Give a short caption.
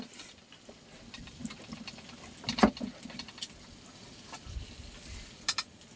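Fish grilling in a hinged wire grill basket over a charcoal pot: scattered sharp crackles and clicks over a faint hiss, with a few dull knocks.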